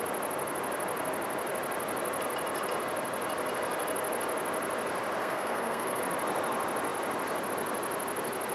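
Dutch level crossing warning bells ringing continuously in a rapid, high-pitched, even rhythm while the crossing is closed with the barriers down.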